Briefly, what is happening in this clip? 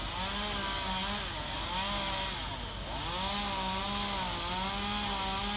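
Chainsaw cutting branches up in the tree, its pitch rising and falling as it bites.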